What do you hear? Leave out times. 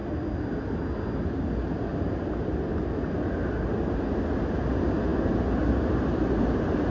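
Seoul Subway Line 2 train (car S5670, set 245) approaching through the tunnel and entering the station: a steady rumble that grows gradually louder throughout.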